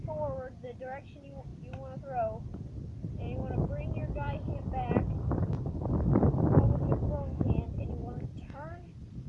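Wind buffeting the microphone in gusts, strongest about six to seven seconds in, with a voice talking in the background.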